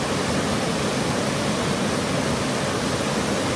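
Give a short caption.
Cauldron Falls, a waterfall on Walden Beck, pouring steadily into its pool: a loud, even rush of falling water.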